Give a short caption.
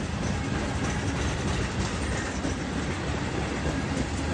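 Freight train of CSX coal hopper cars rolling past, a steady rumble and clatter of steel wheels on rail, with thin high wheel squeal coming and going.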